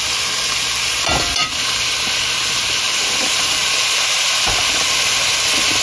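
Salmon steaks, onions and peppers sizzling steadily in hot oil in a metal pot. About one and a half seconds in, a metal spoon strikes the pot twice with sharp clanks, followed by a softer knock a few seconds later.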